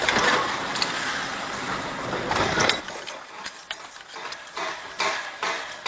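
A car horn sounds and is cut off at once by a loud collision impact. Engine and road noise follow and fade, with scattered knocks and rattles and several short louder sounds near the end.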